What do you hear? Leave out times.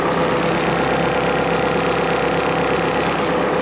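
John Deere 6430 tractor's six-cylinder diesel engine running steadily, close to idle.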